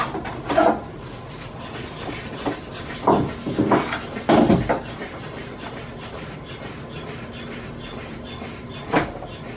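Fiberglass mold halves being worked apart by hand: scattered scraping, creaking and knocking of the stiff laminate, with a cluster of louder knocks and a low thump about two and a half to four and a half seconds in, and one more knock near the end.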